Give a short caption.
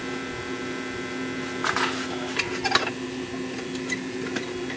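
A steady low electrical hum.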